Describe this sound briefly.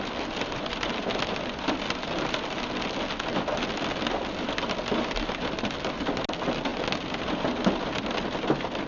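Steady rain falling.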